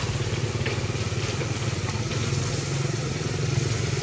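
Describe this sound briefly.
A motor engine running steadily with a low, pulsing drone.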